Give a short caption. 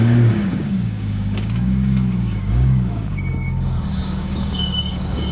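Lifted Jeep Cherokee XJ's engine revving up and falling back again and again as it crawls over boulders, its pitch rising and dropping several times.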